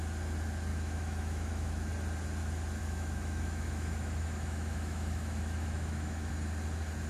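Heavy machinery engine idling steadily, a constant low hum with no change in speed.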